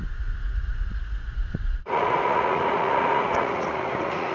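A low rumble for about two seconds, then an abrupt cut to the steady cabin noise of a jet airliner in flight: an even rushing hiss with a faint hum.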